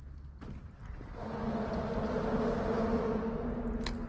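Shimano Stradic spinning reel being cranked, giving a steady whirring gear hum from about one and a half seconds in, with a sharp click near the end.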